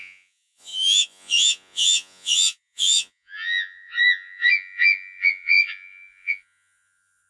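Bald eagle calling: high piping whistled notes, first five loud ones about half a second apart, then a quicker run of about eight lower notes that stops about two-thirds of the way in.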